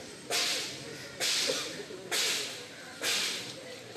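A regular swishing: a sharp hiss about once a second, each one fading over half a second, four or five in a row.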